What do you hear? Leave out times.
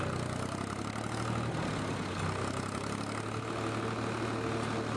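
IHC 383 tractor's three-cylinder diesel engine running steadily under way, heard from the seat close to the exhaust stack.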